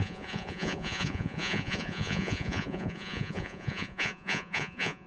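Rustling and knocking of a player moving with rifle and kit, then about five single shots from a suppressed G&G Predator airsoft electric rifle, roughly three a second, in the last second and a half.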